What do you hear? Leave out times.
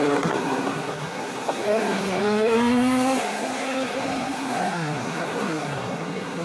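Car driving in slow city traffic, heard from inside the car: engine and road noise whose pitch rises and falls as it speeds up and slows down.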